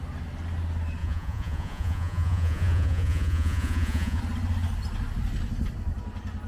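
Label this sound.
auto-rickshaw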